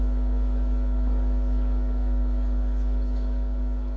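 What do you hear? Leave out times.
Loud, steady electrical mains hum in the audio feed.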